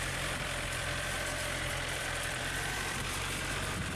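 Yanmar EF494T compact tractor's diesel engine running steadily, with a thin steady whine above the engine note.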